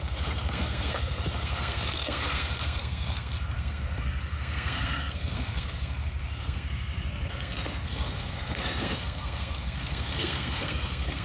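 Two Komodo dragons tearing at a goat carcass, with scattered faint clicks and rustles over stony ground, above a steady low rumble.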